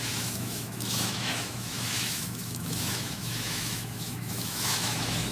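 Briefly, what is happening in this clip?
Hands squeezing and crumbling chunks of dry sand-cement mix.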